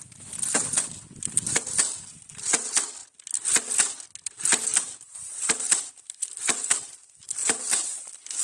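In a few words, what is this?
jab planter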